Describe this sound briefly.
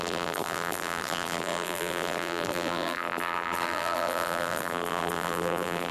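Table tennis ball clicking off paddles and table a few times, over people talking in the background.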